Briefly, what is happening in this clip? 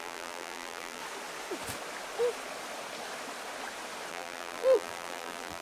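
Small rocky stream running steadily over stones. A few brief, higher tones come and go over it.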